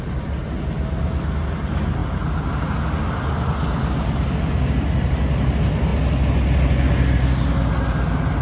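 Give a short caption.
Diesel end-cab switcher locomotive running as it slowly leads a string of freight cars past, its engine a steady low hum, with clicks and clanks from the wheels and cars and a thin drawn-out squeal through much of the pass.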